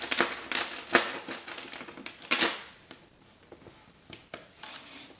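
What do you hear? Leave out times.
Small hard parts of a homemade busy board rattled and scraped by hand.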